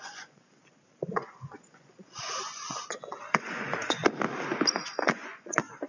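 Basketball dribbled hard on a gym floor, a rapid run of bounces starting about two and a half seconds in, with the scuff of sneakers and a couple of short high sneaker squeaks near the end.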